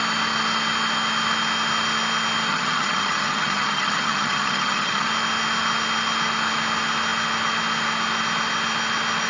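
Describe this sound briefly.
Bench drill press motor running at a steady pitch while small holes are drilled around the edge of a small wooden disc.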